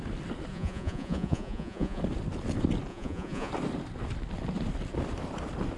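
Wind buffeting the camera microphone while skiing downhill, with skis hissing and scraping through soft powder snow in uneven surges.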